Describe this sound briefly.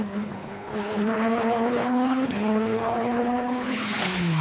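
Small naturally aspirated four-cylinder rally cars (Peugeot 208 R2, Citroën C2 R2 Max) passing one after another at full attack, engines revving hard up and down through the gears.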